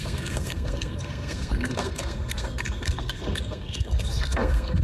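A golden snub-nosed monkey picks at an orange's peel with its fingers, giving small scattered crackles and clicks of tearing peel. Under it runs a low rumble with a few louder low thumps near the end.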